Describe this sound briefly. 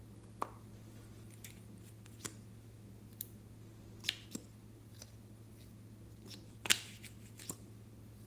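Scattered light clicks and taps, about a dozen spread unevenly, from small bottles, caps and a brush applicator being handled.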